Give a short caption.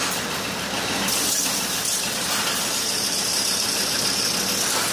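Metalworking factory machines running steadily, a loud even din with a low hum, among them a thread-rolling machine rolling threads onto steel rod under flowing coolant.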